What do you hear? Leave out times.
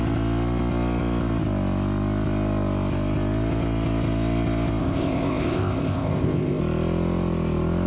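Yamaha four-stroke single-cylinder enduro bike engine running hard.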